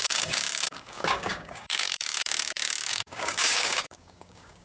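Several loud bursts of harsh noise for about four seconds, then a Nissan D21 pickup's engine idling quietly with a steady low hum.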